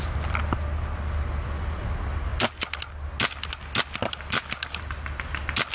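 Paintball markers firing: a rapid, irregular string of more than a dozen sharp pops, some in quick pairs, starting a little under two and a half seconds in. Before the shots, low wind rumble on the microphone.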